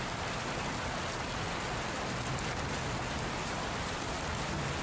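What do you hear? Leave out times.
Steady rain, an even hiss, with a few soft low rumbles swelling and fading and a couple of faint clicks.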